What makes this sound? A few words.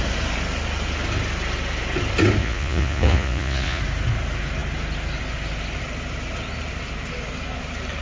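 truck engine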